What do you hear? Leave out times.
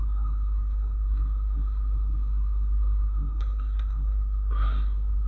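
Computer keyboard keys clicking a few times as a line of code is typed, over a steady low hum.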